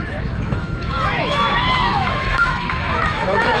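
A baseball bat hitting a pitched ball: one sharp crack about two and a half seconds in, over spectators' voices calling and shouting.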